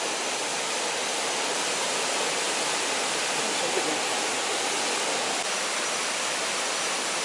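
Steady rush of a small jungle waterfall and the river flowing over rocks.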